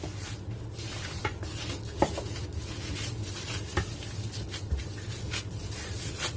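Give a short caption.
Steamed cassava being pounded and ground in a stainless steel bowl with a plastic-wrapped pestle (ulekan): irregular dull knocks against the bowl as the cassava is mashed smooth.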